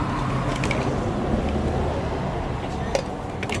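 Outdoor background noise: a steady low rumble with faint distant voices and a few light clicks near the end.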